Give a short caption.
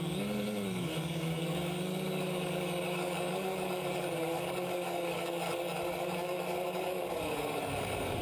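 F450 Aerosky quadcopter's four brushless motors and propellers buzzing steadily, heard close up from the camera mounted on the drone. The pitch wavers up and down with throttle corrections.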